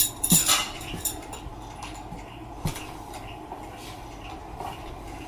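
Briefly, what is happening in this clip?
A child handling a plastic steam iron on a bed, making scattered clicks and light knocks over a steady low hum.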